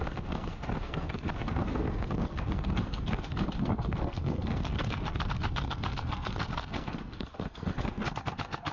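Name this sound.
airsoft gun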